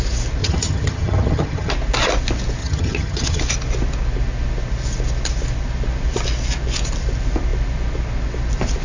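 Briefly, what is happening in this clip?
Foil trading-card pack wrapper crinkling as it is torn open, and stiff chrome cards clicking and sliding against each other as they are handled, in scattered faint crinkles and sharp clicks over a low steady hum.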